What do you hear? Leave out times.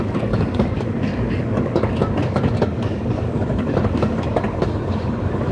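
Heritage diesel locomotives hauling passenger coaches: wheels clattering over the rail joints with engine noise for most of the first two-thirds. There is a sharp thump.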